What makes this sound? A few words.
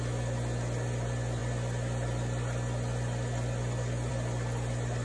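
electric hum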